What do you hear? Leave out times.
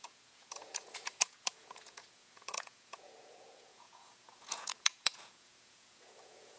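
Irregular sharp clicks and taps, some in quick clusters, with patches of soft rustling between them, like close handling and movement noise.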